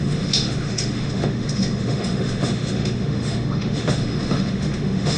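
Wet chewing and lip-smacking of people eating by hand, heard as a scatter of short sharp clicks over a steady low hum.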